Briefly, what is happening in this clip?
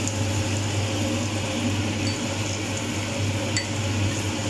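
A few light clinks of wooden chopsticks against a ceramic bowl and plate as taro patties are rolled in beaten egg, over a steady low hum and faint hiss.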